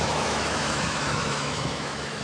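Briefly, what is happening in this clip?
A car passing on a wet road.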